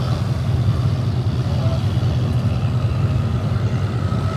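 An engine running with a steady low drone.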